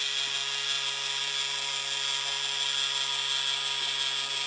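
Toy Sandcrawler playset's battery-powered motor lowering its suction tube: a steady, high electric whine over a low hum.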